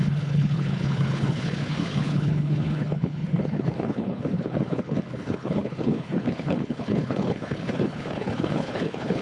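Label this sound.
motorcycle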